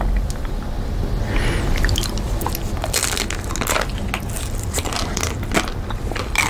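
Chocolate-coated frozen ice cream bars cracking and crunching as they are bitten into, with close-up chewing; the bites come thickest about three to four seconds in and again near the end, over a low steady rumble.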